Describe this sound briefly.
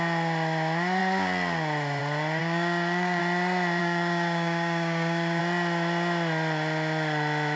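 Stihl 440 two-stroke chainsaw running at high throttle in a chainsaw mill, ripping a slab lengthwise through hard water oak.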